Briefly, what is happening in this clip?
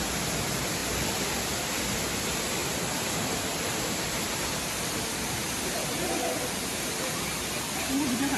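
A waterfall plunging onto rocks, making a steady, loud rush of falling water.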